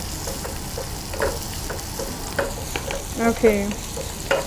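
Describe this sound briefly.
Sliced onions, capsicum and garlic sizzling in hot oil in a frying pan, with a steady hiss and irregular clicks and scrapes as a metal spatula stirs them.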